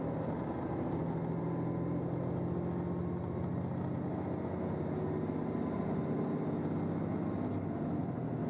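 JR Shikoku 2700 series diesel express train running at speed, its engines humming steadily under a thin, constant whine, heard from inside the passenger car.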